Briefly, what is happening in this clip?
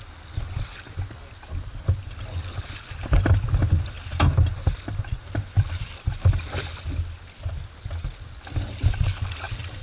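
A red kayak being paddled: paddle strokes splashing, short knocks on the hull and a low rumble.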